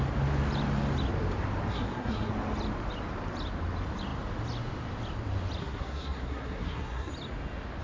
Bulevardul Corneliul Coposu, street